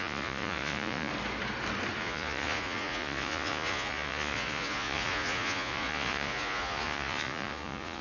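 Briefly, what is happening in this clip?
HO scale model freight train rolling past on plastic-roadbed track: a steady running noise of its wheels and cars on the rails.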